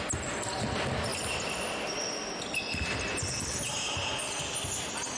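Basketball game play in a gym: a ball bouncing on the hardwood and sneakers squeaking in many short high chirps, over the echoing noise of the hall.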